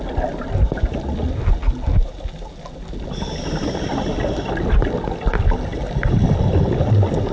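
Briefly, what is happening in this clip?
Scuba diver breathing through a regulator underwater.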